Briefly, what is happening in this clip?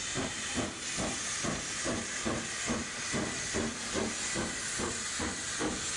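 Saddle tank steam locomotive No. 15 'Earl David' working in under steam.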